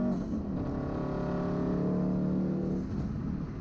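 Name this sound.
car engine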